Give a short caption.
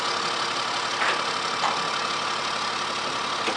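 1999 Crane Carrier garbage truck running.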